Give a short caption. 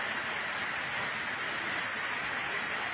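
Heavy rain falling steadily: a loud, even hiss that does not let up.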